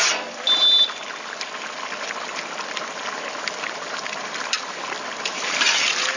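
Liquid curry being stirred with a metal ladle in a large aluminium cooking pot: the liquid sloshes and the ladle clicks against the pot. A short loud rush of noise comes at the very start, and a brief high tone about half a second in.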